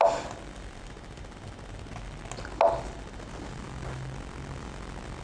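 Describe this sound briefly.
Lichess move sounds from the computer during a fast bullet chess game.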